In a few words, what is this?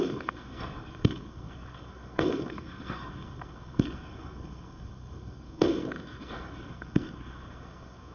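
firework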